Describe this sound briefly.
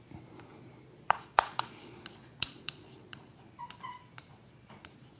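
Chalk writing on a blackboard.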